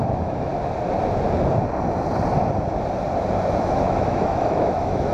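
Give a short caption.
Steady wind rush on the microphone of a moving motorcycle, with the bike's engine and road noise running underneath.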